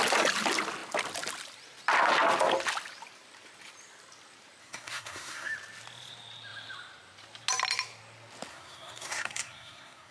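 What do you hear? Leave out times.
Wood and branches being broken and handled.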